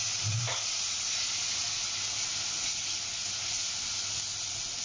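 Tomato and gram-flour gravy sizzling steadily in a stainless steel pan over a gas flame, with a nylon spatula stirring and scraping through it.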